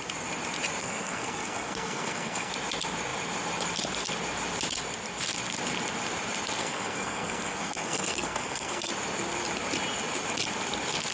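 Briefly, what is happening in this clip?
Box cutter slitting the packing tape and cardboard of a parcel, with irregular crackles, scrapes and clicks as the tape and plastic packaging are cut and pulled.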